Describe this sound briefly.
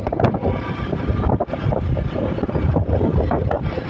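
Motorcycle running along at a steady pace, mixed with heavy wind buffeting on the microphone and frequent short knocks and rattles.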